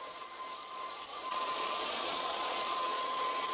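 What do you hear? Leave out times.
MOOSOO K17 cordless stick vacuum with a motorized brush head, switched on and run over a rug to pull out ground-in dog fur.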